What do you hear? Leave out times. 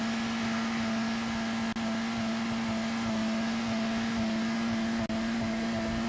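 Car engine running at low revs.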